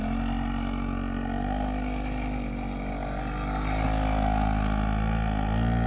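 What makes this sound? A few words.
pocket bike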